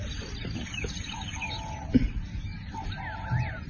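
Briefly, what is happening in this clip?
Birds chirping in the background.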